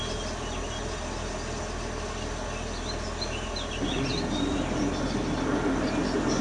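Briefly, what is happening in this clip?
Jungle ambience from a film soundtrack, heard through the room's speakers: scattered short bird chirps and insect calls over a steady low hum.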